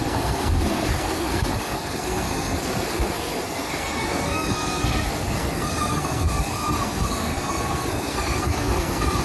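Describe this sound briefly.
Kärcher gantry truck wash running, its rotating brushes scrubbing a truck cab with water spraying. There is a steady mechanical rumble, with a faint machine whine that comes and goes.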